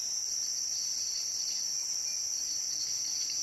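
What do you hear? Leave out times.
Steady high-pitched chorus of insects, unbroken throughout, with a few faint short calls in between.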